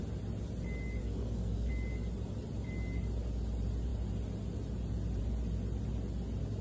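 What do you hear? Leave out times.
Steady low rumble of background noise.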